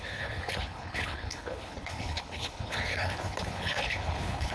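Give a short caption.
Pickleball play: sharp pops of paddles striking the plastic ball and the ball bouncing on the hard court, about half a dozen at uneven intervals, over a low steady rumble.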